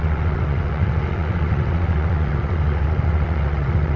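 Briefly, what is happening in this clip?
Steady low drone of large diesel engines aboard a ferry under way, an even rumble that does not change, with a hiss of wind and water over it.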